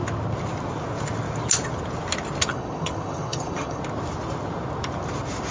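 Plastic clicks and light rubbing as hoses and the electrical connector are pushed back onto a new evaporative canister purge solenoid: one sharp click a little under two seconds in, then a few lighter ones.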